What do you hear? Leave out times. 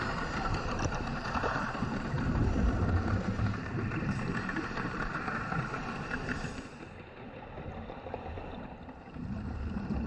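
Underwater sound through a GoPro housing.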